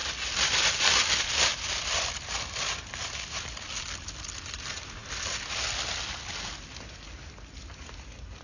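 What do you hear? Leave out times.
Thin plastic bag crinkling, with leaves rustling and tearing as they are plucked from shrubs by hand and pushed into the bag.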